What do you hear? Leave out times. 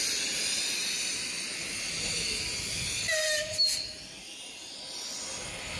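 Steam locomotive running past with a steady hiss of steam and the sound of the train rolling.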